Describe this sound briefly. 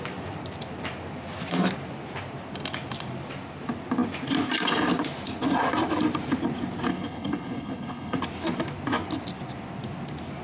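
Screwdriver working screws and a clear plastic holding bracket being fitted against a metal machine casing: scattered clicks, taps and short scrapes at irregular intervals.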